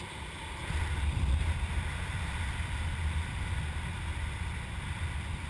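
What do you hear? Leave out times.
Wind buffeting a helmet camera's microphone during flight under an open parachute canopy: a steady low rumble.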